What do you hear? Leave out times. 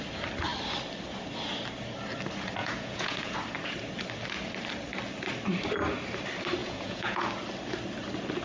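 A foil coffee packet crinkling and rustling in a series of short, scattered crackles as it is handled and opened.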